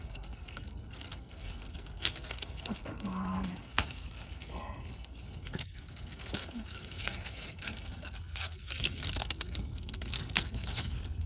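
Rustling and crinkling of grape vine leaves and protective netting as hands work a heavy grape bunch loose, with many scattered sharp clicks and crackles.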